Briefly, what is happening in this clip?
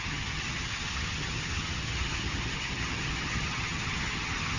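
Cars and a delivery truck drive through a deeply flooded street, their tyres ploughing and spraying water, over steady rain falling on the standing water.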